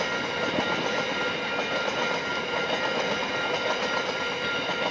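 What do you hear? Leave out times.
Coal train wagons rolling over a level crossing, the wheels clattering steadily over the rails, with steady high tones running alongside.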